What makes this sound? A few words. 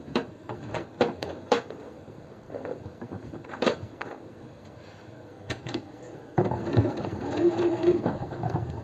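sewing machine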